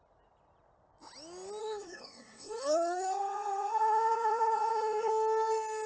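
Electric motor and propeller of a Roc Hobby Swift foam delta-wing RC plane spinning up. A whine starts about a second in, rises and dips, then climbs to a steady high-pitched whine at full throttle, and cuts off at the end.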